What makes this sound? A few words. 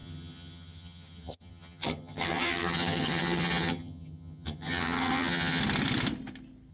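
impact wrench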